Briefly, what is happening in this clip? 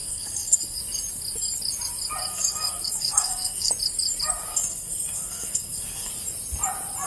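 Night insects chirping, crickets among them.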